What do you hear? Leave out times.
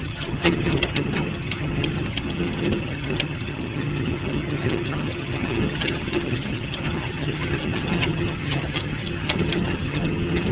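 Vehicle on the move: a steady low engine and road rumble, gusty and uneven, with scattered light rattles.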